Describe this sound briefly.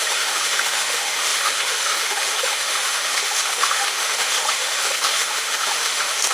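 A shallow stream flowing and trickling steadily over rocks, with a few faint clicks from a knife slicing an onion on a leaf.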